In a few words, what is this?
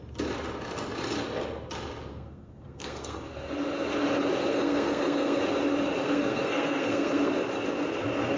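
metal lathe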